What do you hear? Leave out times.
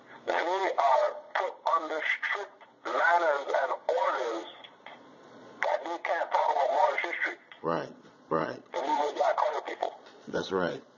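Speech: a person talking at length in phrases with short pauses.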